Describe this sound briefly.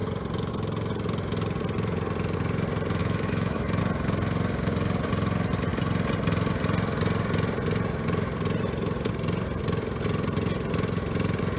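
Troy-Bilt riding lawn mower's engine running at a steady speed while the mower is driven slowly across pavement.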